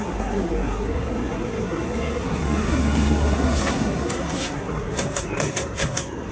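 Hunter Dominion 44-inch ceiling fan running, a steady low rumble and rush of air, with a quick cluster of clicks about five and a half seconds in.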